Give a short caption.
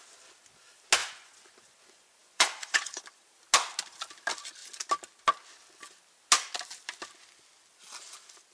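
Axe splitting firewood rounds on a chopping block.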